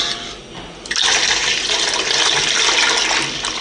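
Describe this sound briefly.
A few light knocks.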